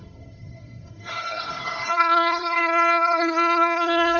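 Horn of a WAP-7 electric locomotive sounding one long, steady blast, starting about a second in.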